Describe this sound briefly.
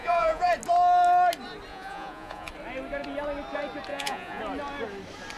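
Players' voices on the field.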